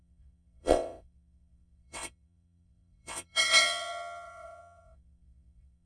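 A dull thump, then two quick pairs of sharp clicks, then a bright metallic ding that rings on and fades away over about a second and a half.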